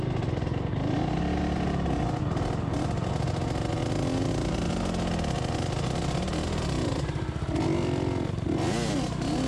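Dirt bike engine running hard, its pitch rising and falling again and again under throttle, with quicker up-and-down swoops near the end.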